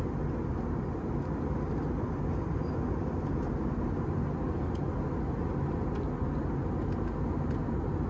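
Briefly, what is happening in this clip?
Steady cabin noise of an airliner in flight: an even rumble of engines and airflow with a faint steady whine above it and a few faint clicks.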